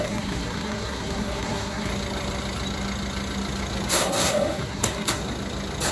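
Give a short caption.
Truck engine idling steadily.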